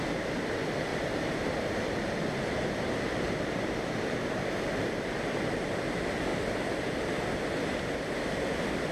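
Loud, steady rush of a waterfall pouring into a narrow rock gorge, with the creek running over stones.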